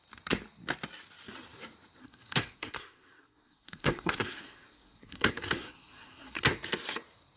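Irregular sharp clicks and clacks, about eight in all, of a handheld plastic craft paper punch being pressed and handled, along with sheets of coloured paper being moved; the punch had just jammed.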